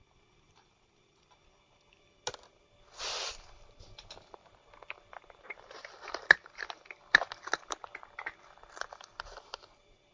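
A tabby cat crunching and chewing dry food, a rapid irregular run of sharp crunches. A brief rustle comes shortly before the chewing starts.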